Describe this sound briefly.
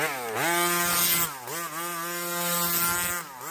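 The 30cc two-stroke engine of a 1/5-scale HPI Baja 5T RC truck revving up and down again and again as it is driven, its pitch rising and falling with each burst of throttle.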